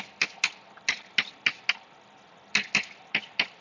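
Chalk tapping on a blackboard with each writing stroke: about a dozen sharp clicks, eight in quick succession, a short pause, then four more near the end.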